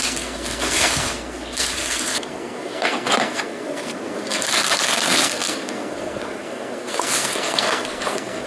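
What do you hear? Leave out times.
Fabric storage boxes being handled and shifted, and a cabinet shelf being wiped with a cloth: irregular bursts of rubbing and rustling with a few sharp knocks.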